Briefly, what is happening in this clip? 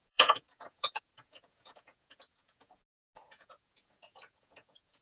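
Typing on a computer keyboard.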